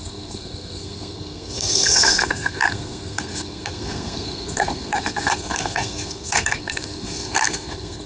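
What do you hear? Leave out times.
Black Mora knives and their molded plastic sheaths being handled after a quiet start.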